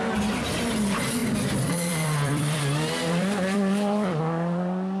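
Rally car engine at high revs passing a stage, its note rising and dropping in steps as the throttle is worked through the bend.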